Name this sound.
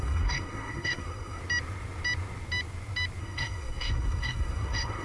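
variometer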